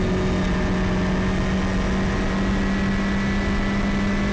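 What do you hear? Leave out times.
Vehicle engine running under load on an uphill climb.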